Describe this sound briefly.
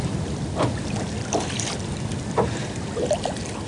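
Small waves lapping against the hull of a small boat at anchor.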